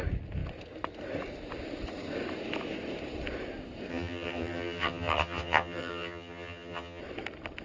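Mountain bike rolling over a rocky, snowy dirt trail: a steady noise of tyres on gravel and snow, with sharp clicks and rattles from the bike over the stones, a quick cluster of them about five seconds in.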